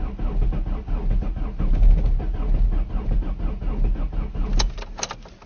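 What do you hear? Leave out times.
Volkswagen 1.9 TDI PD four-cylinder turbodiesel idling cold at about −17 °C with an even, rapid clatter.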